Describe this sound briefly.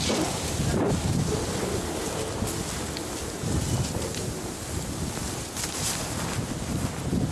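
Wind buffeting the camera's microphone and skis scraping over groomed snow, the noise swelling and fading in repeated surges.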